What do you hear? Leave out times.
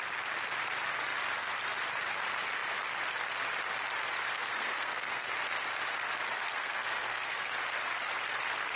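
Large audience applauding steadily, a dense even wash of clapping.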